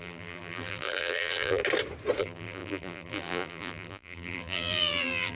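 A kitten meowing once near the end, a long call falling in pitch. Earlier, about a second in, comes a loud, harsh noise lasting about a second, followed by a few light clicks.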